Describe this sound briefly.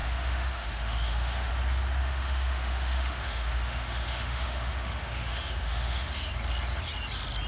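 Farm tractor's engine running steadily at a distance as it ploughs, a constant low hum.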